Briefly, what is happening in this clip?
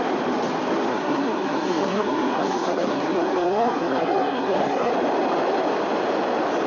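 Orange Line subway train pulling out of an underground station.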